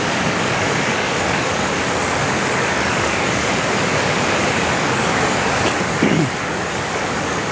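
Waterfall with a strong current, a steady loud rush of falling water. A brief falling tone cuts in about six seconds in.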